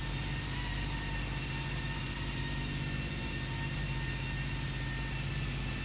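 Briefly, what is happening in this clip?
Steady machine drone: a low rumble with a constant high whine over it, unchanging throughout.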